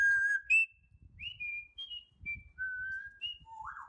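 African grey parrot whistling: one loud, held whistle at the start, then a string of short clear whistled notes at changing pitches like a little tune, ending on a low note that slides upward.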